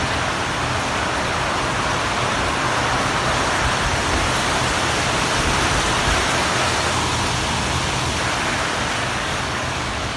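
Steady rain falling on trees and garden foliage, an even hiss that holds level throughout.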